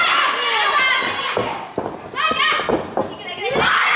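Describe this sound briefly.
Professional wrestling in the ring: women wrestlers shouting and yelling over repeated thuds of bodies hitting the ring mat.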